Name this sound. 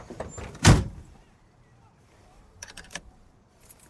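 car door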